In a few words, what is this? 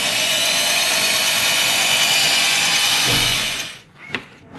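drill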